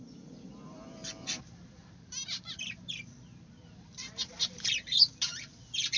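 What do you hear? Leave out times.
A flock of budgerigars chirping and chattering in an aviary.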